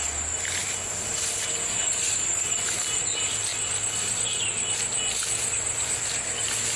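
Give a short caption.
Insects chirring in one continuous high-pitched, finely pulsing buzz.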